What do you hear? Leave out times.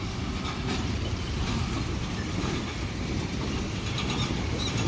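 Diesel-hauled work train passing at low speed: the locomotive's engine drones steadily while wheels click over rail joints.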